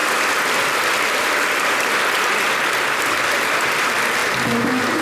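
A large audience applauding steadily. Near the end, a voice starts over the clapping.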